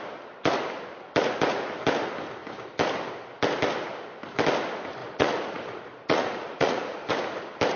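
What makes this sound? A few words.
fireworks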